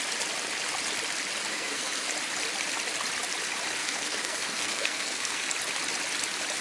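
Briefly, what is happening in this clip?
Small stream running and splashing down a low rocky cascade: a steady, even sound of falling and trickling water.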